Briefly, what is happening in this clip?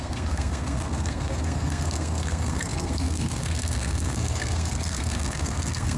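Water spraying steadily from a garden hose nozzle, pressurised by an RV water pump, over a steady low hum.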